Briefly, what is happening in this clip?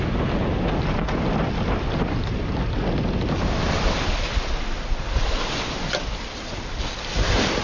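Strong wind buffeting the microphone over the rush of waves along a sailing yacht's hull at sea.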